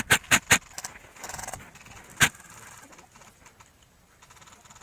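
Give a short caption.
Airsoft gunfire: eight sharp cracks.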